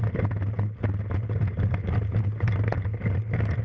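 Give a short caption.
Kitfox light aircraft's Rotax 582 two-stroke twin engine and propeller running steadily with a low drone, with air rushing past the airframe.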